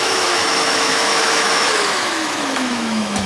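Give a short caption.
Random orbital sander running on a wooden plank floor, with a shop vacuum drawing off the dust through a hose: a steady machine hum with a high whine.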